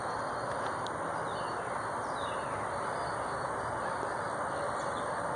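Squirrel giving the raspy call the uploader calls its laugh, a few faint falling notes about one and a half seconds in, over a steady background hiss.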